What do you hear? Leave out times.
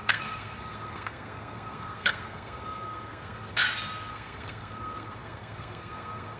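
Weapons clacking together in sparring: a long wooden staff striking a practice sword.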